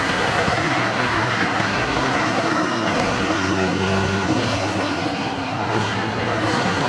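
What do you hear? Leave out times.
Scania R500 V8 truck engine running under way, heard from inside the cab as a steady low drone mixed with road noise.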